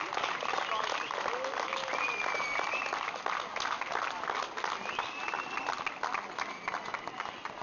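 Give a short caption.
Fireworks: a rocket rises.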